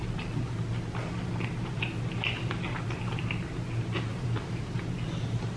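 Scattered faint clicks and small ticks, one louder about two and a half seconds in, over a steady low hum.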